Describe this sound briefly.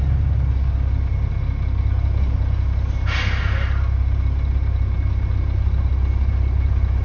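Heavy tractor-trailer's diesel engine running with a steady low rumble as the rig creeps through a tight turn.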